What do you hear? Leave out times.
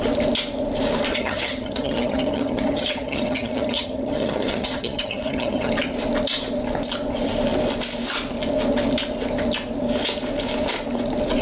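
Close-miked wet eating sounds: chewing, sucking and picking meat from king crab claw shells, with many irregular small clicks and cracks. A steady low hum runs underneath.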